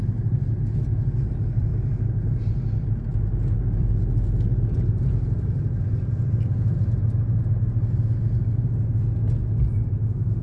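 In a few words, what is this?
car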